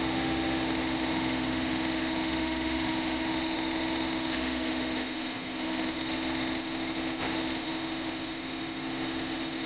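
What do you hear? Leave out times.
Air compressor motor running steadily with a hum of several steady pitches while it feeds air into a lawn-tractor tyre through the valve stem, for seating the bead by igniting brake-cleaner vapour inside the tyre.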